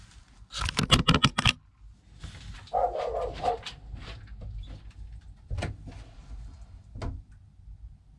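Dog barking: a fast, loud volley of barks about half a second in, then a longer, pitched bark or yelp a couple of seconds later, with a few sharp knocks after it.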